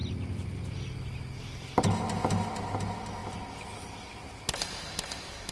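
A sustained background tone fades out, then a single knock sounds about two seconds in, followed by a brief ring and a few softer knocks. Three or four sharp clicks come near the end.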